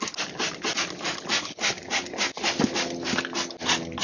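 Hand trigger spray bottle squirting diluted degreaser onto a bike frame in quick repeated pumps, about four to five sprays a second.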